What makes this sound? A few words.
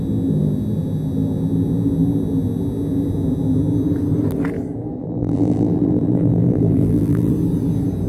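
rumble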